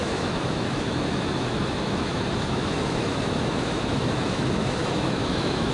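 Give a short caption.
Steady rush of airflow and motor-and-propeller noise picked up by the onboard camera of a radio-controlled Edge 540 aerobatic model plane in flight, with a faint high whine.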